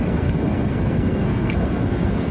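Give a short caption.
Wind buffeting the microphone, a steady low rumble.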